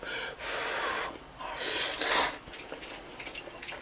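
Thick Ottogi Odongtong-myeon ramen noodles slurped up in three sucking pulls over the first two and a half seconds, the last the loudest, then quieter.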